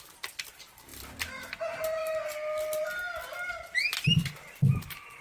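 A rooster crows once, a long held call, over small scattered clicks of dried corn kernels being stripped from the cob by hand. Two dull thumps come a little after four seconds in.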